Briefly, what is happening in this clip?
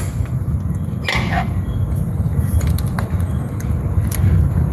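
Spark plug socket and steel extension clinking and tapping against the engine's cylinder head and plug well while a spark plug is worked out. Scattered sharp metallic clicks.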